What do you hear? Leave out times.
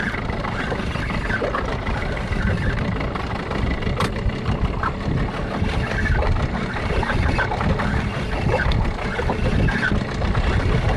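Wind buffeting the microphone in a steady low rumble, over which a spinning reel is cranked, its winding heard as faint, regular ticks.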